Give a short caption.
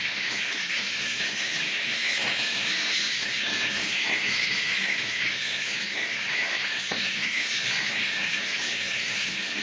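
Small line-following robots' gear motors whirring, a steady high hiss-like whir that keeps going as the robots run the track.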